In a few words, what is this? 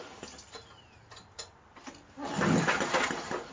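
recoil starter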